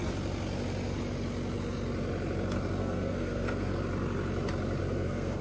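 Sonalika tractor's diesel engine running steadily at close range while threshing goes on, with a few faint ticks over it. The sound cuts off abruptly just before the end.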